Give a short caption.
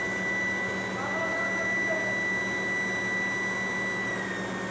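Brass-melting induction furnace running: a loud, steady high-pitched whine over a dense rushing noise.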